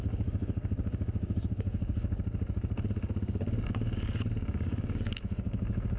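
Quad (ATV) engine idling steadily close by, a rapid even pulsing, with a few short knocks and scrapes over it.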